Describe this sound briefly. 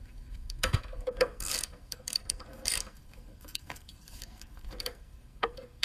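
Socket ratchet clicking and metal tools clinking on a pressure washer's pump head as the check-valve caps are fitted back on.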